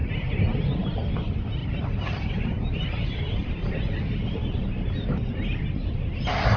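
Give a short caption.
A continual chorus of seabirds calling around the boat.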